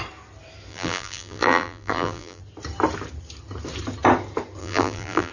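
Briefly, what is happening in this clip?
Hands mixing raw meat into a chopped-herb marinade in a ceramic bowl: rubbing and handling noises with irregular knocks and clinks against the bowl, a few of them sharp and loud.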